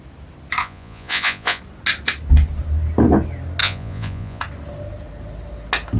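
Screwdriver turning a small Torx screw into the plastic housing of a Dyson DC23 turbine head: a string of sharp clicks and light scraping, starting just under a second in and thinning out after about four seconds.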